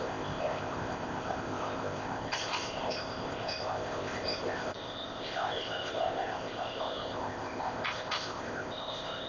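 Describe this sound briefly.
Busy road traffic with several short vehicle horn honks, over indistinct voices.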